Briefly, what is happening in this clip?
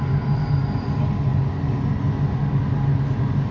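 Driverless Kelana Jaya line LRT train, a linear-motor train, running on elevated track, heard from inside the front of the car.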